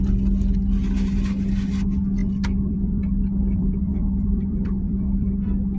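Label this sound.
handling noise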